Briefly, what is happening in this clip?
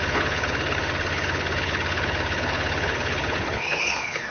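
Mahindra Maxximo's engine idling with a steady low pulse.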